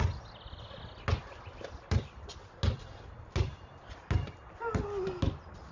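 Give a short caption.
Basketball bouncing hard on the ground: a string of sharp thuds.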